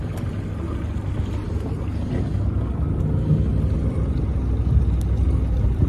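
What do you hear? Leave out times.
Ignition key jingling in the switch.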